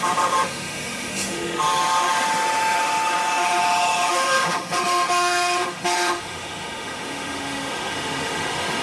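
Truck air horn sounding at a hairpin bend: a few quick toots, then one long blast of about three seconds, then two short blasts. Truck engines and traffic run underneath and carry on after the horn stops.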